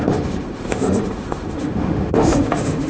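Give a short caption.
Marker pen writing on a flip-chart pad in a series of short scratchy strokes.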